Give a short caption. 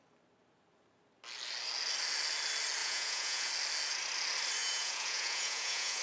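Steel bracket piece being ground against a spinning grinding wheel.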